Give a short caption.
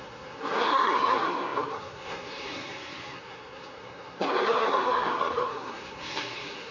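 A man breathing deeply and forcefully in time with a repeated stretch.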